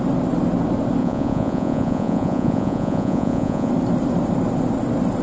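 New Holland CR10.90 combine harvester working and unloading grain on the move, heard from a distance as a steady machine drone with a high hiss above it, a tractor running alongside.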